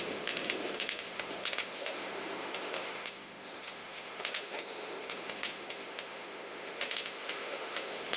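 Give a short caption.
A small wood fire under a wok crackles with sharp, irregular clicks while cassava leaves are stirred in the pan with a stick.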